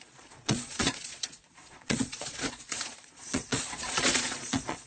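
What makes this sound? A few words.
pick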